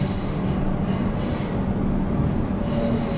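Comeng electric suburban train running, heard from inside the carriage: a steady low rumble and hum of the ride, with a high-pitched wheel squeal that comes and goes three times.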